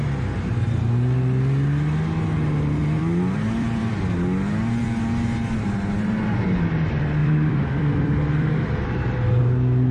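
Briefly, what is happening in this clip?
1983 Yamaha SS 440 two-stroke snowmobile engine, heard from on board.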